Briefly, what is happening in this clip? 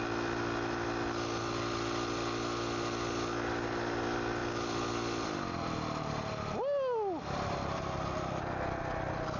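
Coleman CT200U-EX minibike's single-cylinder four-stroke engine pulling hard under throttle, now geared through a 9-tooth jackshaft and 60-tooth rear sprocket.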